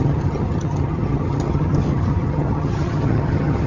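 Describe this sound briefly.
Steady low rumble of a car driving on an open highway, heard from inside the cabin: tyre and engine noise at a constant cruising speed.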